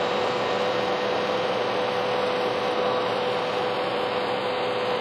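Kearney & Trecker horizontal mill running steadily with a large slitting saw cutting through thick CPVC stock, a constant machine noise with a steady whine.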